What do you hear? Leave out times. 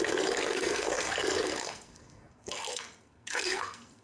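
A man urinating into a toilet.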